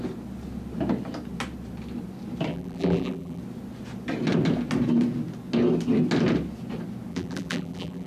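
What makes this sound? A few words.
plastic pipe parts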